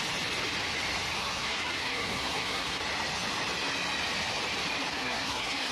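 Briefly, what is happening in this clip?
Indian Railways ICF passenger coaches rushing past at speed.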